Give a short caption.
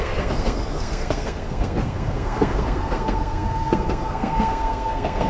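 Passenger train running on the track, heard from inside a carriage: a steady rumble with clatter of the wheels.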